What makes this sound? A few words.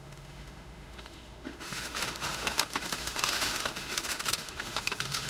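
paper bag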